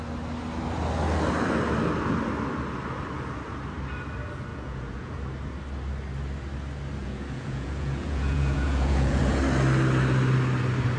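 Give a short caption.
City tram running on street track and passing close by, with a steady high whine through the latter half, while cars pass on the road alongside.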